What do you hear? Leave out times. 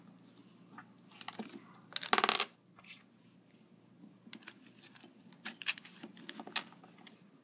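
3D-printed plastic puzzle-cube pieces clicking and clattering as corner pieces are dropped into the cube and picked from the pile on a wooden table. Irregular clicks throughout.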